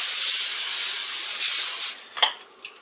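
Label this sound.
aerosol spray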